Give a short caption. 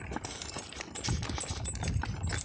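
Hooves of two yoked goats clip-clopping on a paved road as they pull a loaded cart.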